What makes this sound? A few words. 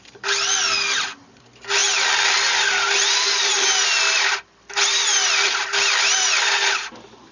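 drill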